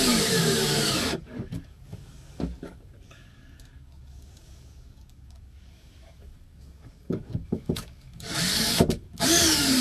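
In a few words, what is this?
cordless drill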